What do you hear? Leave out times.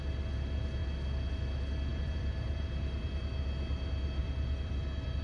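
Helicopter turbine and rotor heard from inside the cabin.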